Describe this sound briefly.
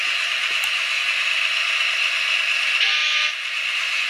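Sound decoder of a Piko model DR class 118 diesel locomotive playing a steady diesel-engine running sound through the model's small speaker, thin with no deep bass, as the model runs along the track.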